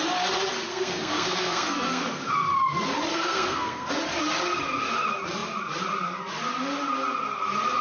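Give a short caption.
Drift car doing donuts inside a workshop: its engine revs up and down again and again under throttle while the spinning rear tyres squeal continuously at a high pitch.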